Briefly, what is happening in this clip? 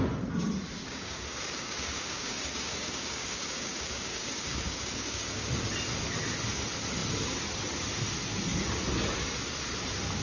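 WashTec SoftCare Pro rollover car wash spraying active foam onto a car: a steady hiss of spray from the gantry's nozzles.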